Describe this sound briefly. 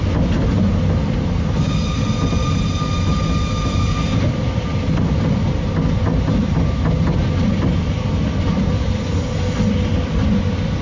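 Osaka Monorail 2000 series straddle-type monorail train running on rubber tyres along its concrete guideway, with a steady low rumble.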